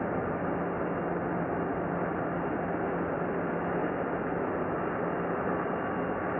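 Steady engine noise on an airport apron, muffled and dull-toned as on an old film soundtrack, with no single event standing out.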